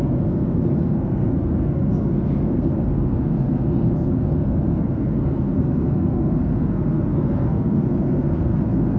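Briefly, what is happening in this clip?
Steady roar of a Boeing 737-800's engines and airflow heard inside the passenger cabin, an unchanging low rumble.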